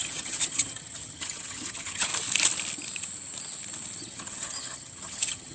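Clear plastic grafting strip and a black plastic polybag crinkling in soft, sporadic rustles and clicks as hands wrap a seedling graft, over a steady thin high-pitched tone.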